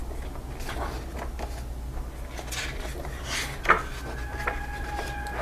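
Paper pages of a softcover book being turned and smoothed flat by hand: soft, scattered rustles, with a sharper tap of paper about three and a half seconds in.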